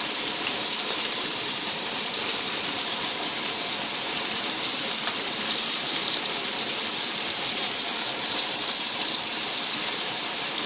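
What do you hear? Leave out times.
Vegetable skewers and a flatbread frying in hot oil in a pan, a steady sizzle.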